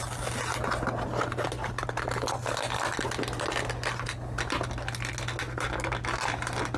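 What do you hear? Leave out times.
A toy's cardboard-backed plastic blister pack being bent and pulled open by hand: a run of irregular crinkling and crackling of plastic and card, with a few sharper cracks.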